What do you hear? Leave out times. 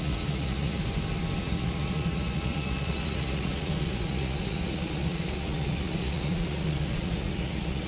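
Robinson R66 turbine helicopter in cruise flight, heard inside the cabin: the steady drone of its Rolls-Royce RR300 turboshaft engine and rotors, with a strong low hum.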